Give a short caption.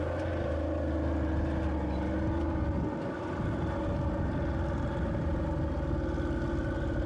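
ZIL 131 6x6 truck's engine running hard under load as it crawls and climbs over rough ground, its pitch rising and falling. Several bursts of hissing air come from the air brakes.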